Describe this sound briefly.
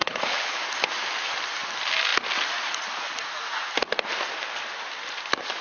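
Fireworks going off: a dense, unbroken run of sharp pops and crackles, swelling into louder crackling stretches several times.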